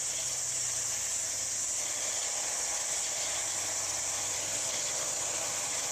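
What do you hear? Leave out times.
Diesel locomotive hauling a passenger train.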